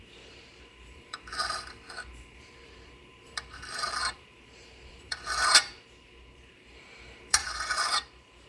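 Kitchen knife slicing through a hot dog and scraping down onto a cardboard surface: four cutting strokes a second or two apart, each a short rasp that opens with a light tap. The third stroke is the loudest.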